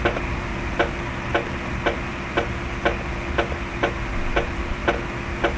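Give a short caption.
Notation-software playback of a snare drum sticking exercise: single strokes, evenly spaced at a slow tempo like a ticking clock, over a steady hum.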